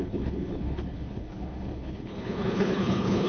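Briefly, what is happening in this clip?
Running noise of a passenger train heard from inside the carriage: a steady rumble with faint clicks.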